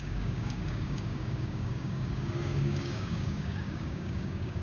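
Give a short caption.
Steady low rumble of motor vehicles running.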